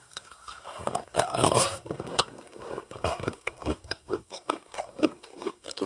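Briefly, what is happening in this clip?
Close-miked chewing and mouth sounds of a person eating a soft whitish food from a spoon.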